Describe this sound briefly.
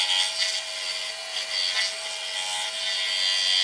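Wax polish being rubbed by hand into a chestnut wood plate on a stopped wood lathe: faint rubbing and scratching.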